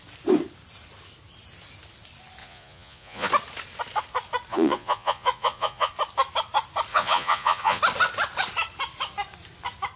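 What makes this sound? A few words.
chicken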